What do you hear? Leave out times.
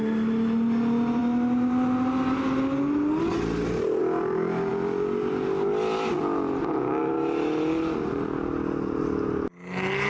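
Modified Japanese performance cars accelerating away one after another. Their engines rev up in a climbing pitch, and the pitch drops back at each gear change, several times over.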